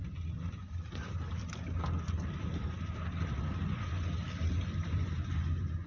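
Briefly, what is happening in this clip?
Car engine and tyre rumble heard from inside the moving car's cabin, steady throughout.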